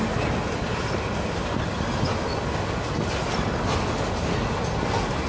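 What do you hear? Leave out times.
Freight train of container-loaded flatcars rolling steadily past: a constant rumble and rattle of wheels on rail, with faint clicks and a few brief, very high squeals.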